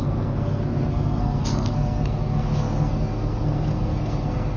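MAZ-103 city bus engine running with a steady low drone, heard from the passenger cabin, with two brief hisses near the middle.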